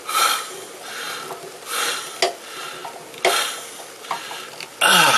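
A screwdriver working a terminal screw to fasten a ring-terminal ground wire: metal scraping and clinking, with two sharp clicks in the middle and a longer, louder rasp with a falling pitch near the end.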